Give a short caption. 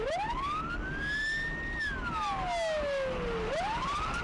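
Police car siren on a wail setting, its pitch climbing quickly, holding briefly at the top.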